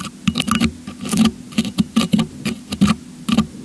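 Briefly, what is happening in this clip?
A metal dental hook scratching and picking at the metal grille of a Blue Yeti microphone, heard close up through that same microphone: a fast, irregular run of sharp clicks and scrapes with a few short pauses, as crushed meringue is worked out of the mesh.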